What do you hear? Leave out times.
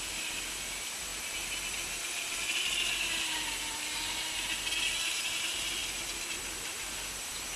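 Atomik Barbwire radio-controlled speedboat running at speed across the water: a steady motor hum with a higher buzzing whine that swells and fades as the boat passes.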